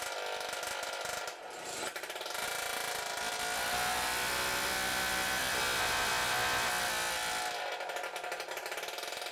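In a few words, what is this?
motorbike engine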